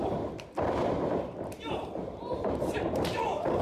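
Wrestling ring impacts: a loud thud of a body landing on the ring canvas about a second in, and more heavy impacts near the end, with crowd voices.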